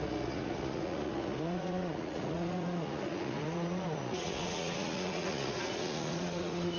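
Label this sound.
wheel loader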